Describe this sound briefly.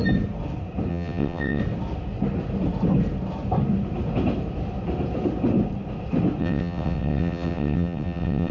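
Inside an electric train running at speed: a steady rumble of wheels on the rails, with repeated clicks as the wheels pass over rail joints.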